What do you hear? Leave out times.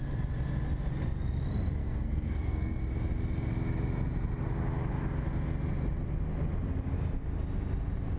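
Motorcycle engine pulling away and accelerating, its pitch rising and dropping back several times as it shifts up through the gears, over a steady low exhaust rumble.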